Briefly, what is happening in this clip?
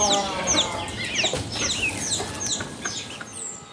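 Chickens clucking.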